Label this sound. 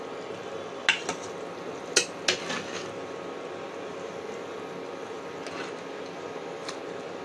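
ladle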